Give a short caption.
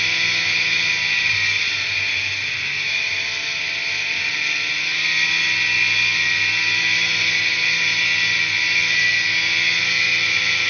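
Snowmobile running steadily at trail speed, heard from on the moving sled: an engine drone whose pitch wavers slightly as the throttle changes, under a steady high hiss of track and air.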